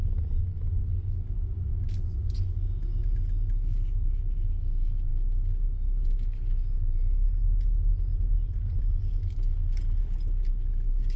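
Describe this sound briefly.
A car driving, heard as a steady low rumble of engine and road noise, with faint scattered ticks and rattles.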